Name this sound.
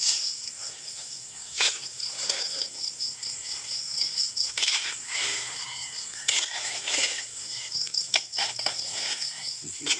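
shovel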